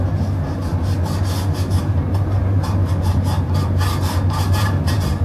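A fingertip rubbing and scraping over the tape residue on a Zipp 808 carbon tubular rim's bed, a run of short, irregular scratchy strokes.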